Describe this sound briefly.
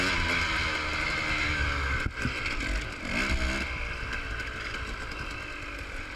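Enduro dirt bike's engine heard from on the bike, revving up and down repeatedly as it is ridden along a rough trail, with clatter and sharp knocks from the bike over the uneven ground.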